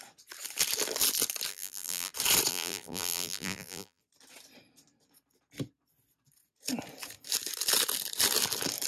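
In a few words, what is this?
card pack wrapper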